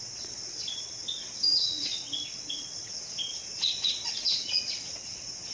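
Blue-rumped parrot (nuri tanau, locally puling) calling as a decoy to lure wild birds: a quick run of short, high chirps and squeaks, some dropping in pitch, loudest about two seconds in and again between four and five seconds. A steady high insect hiss runs underneath.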